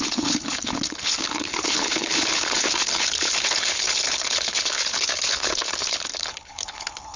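A net trap being shaken out over a plastic bucket: a dense, rapid clatter of freshwater snail shells tumbling into the bucket, mixed with the mesh rustling. It stops about six and a half seconds in.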